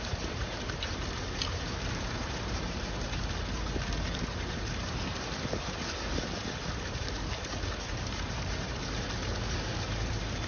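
Steady low rumble of a boat engine under an even wash of wind and water noise.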